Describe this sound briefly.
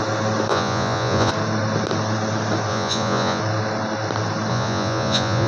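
Slate pencil being bitten and chewed.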